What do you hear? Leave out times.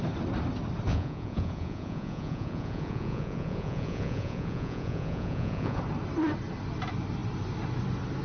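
Diesel engine of a SANY SY375H hydraulic excavator running close by at working revs, its low engine note shifting as the arm works.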